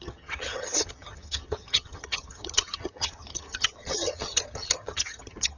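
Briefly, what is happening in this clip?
Close-miked chewing and biting of food, with many sharp crunches and wet mouth smacks.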